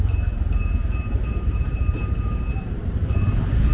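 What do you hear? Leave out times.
A vehicle engine's low rumble grows steadily louder as it approaches.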